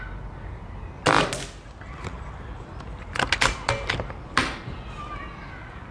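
Webley Mastiff .22 air rifle firing one sharp shot about a second in, with a smaller crack right after it. A couple of seconds later come a quick cluster of sharp clicks and one last single click.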